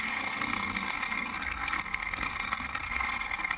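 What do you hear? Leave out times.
Open-wheel formula race car's engine idling steadily with the car standing still.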